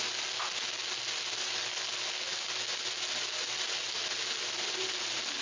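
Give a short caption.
Cornstarch-coated beef stir-frying in a nonstick wok, sizzling steadily as it browns, with a few sharp pops now and then.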